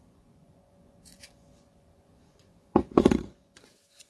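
Diagonal cutters working on a thin wire: a couple of faint clicks, then about three seconds in a loud clunk and short rattle as the metal cutters are put down, with a few small clicks after.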